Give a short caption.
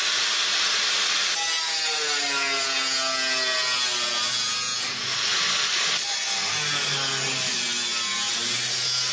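Hand-held power tool working the steel bodywork of a Mk3 Ford Cortina: a loud, continuous hiss, with the motor's pitch sagging under load and climbing back several times.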